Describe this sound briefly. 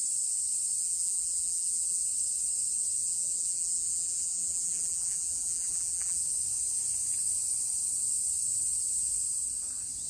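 A dense chorus of cicadas buzzing in the trees.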